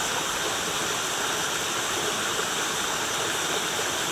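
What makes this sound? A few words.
stream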